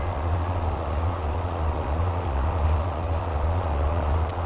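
Diesel railcars idling at a station platform: a steady, pulsing low engine rumble.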